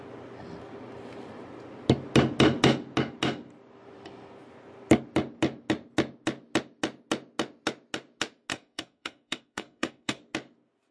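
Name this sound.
fret hammer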